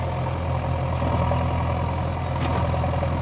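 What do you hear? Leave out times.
JCB 3DX backhoe loader's diesel engine running steadily, its wheels bogged in mud, the engine pitch shifting slightly a few times.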